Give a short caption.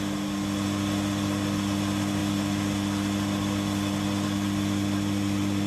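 Milling machine's electric motor and spindle running with a steady hum while a centre drill is fed into a cast iron axlebox block.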